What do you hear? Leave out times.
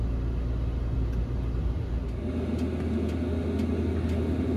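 Fendt Ideal 7T combine running, heard from inside the cab.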